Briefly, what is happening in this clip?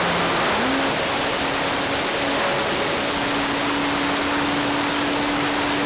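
Airflow rushing loudly over an onboard camera microphone on a Parkzone electric RC warbird in flight, with the steady whine of its electric motor and propeller.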